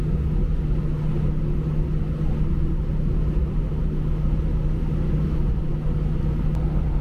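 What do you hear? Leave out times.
Steady low rumble inside the cabin of an Airbus A320-214 on the ground before takeoff, its CFM56 engines running.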